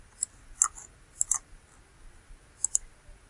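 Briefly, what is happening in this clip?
Computer mouse clicks, faint and scattered: several single clicks and a couple of quick pairs, unevenly spaced.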